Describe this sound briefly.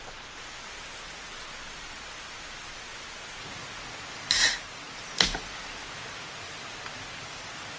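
A steady, even hiss of outdoor ambience.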